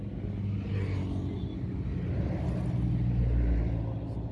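Royal Enfield 350's single-cylinder engine running under way through a Red Rooster aftermarket exhaust: a steady low engine note that builds about two and a half seconds in, then eases off near the end.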